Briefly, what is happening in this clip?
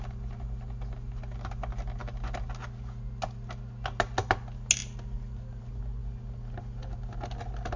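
Scattered light clicks and taps of a small screwdriver and tiny screws against the plastic bottom case of a laptop as its screws are taken out, over a steady low hum.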